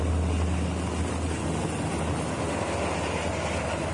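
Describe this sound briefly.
Steady, loud machinery and wind noise at sea in several blocks that change abruptly.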